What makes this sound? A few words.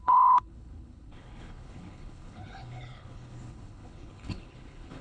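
falling ladder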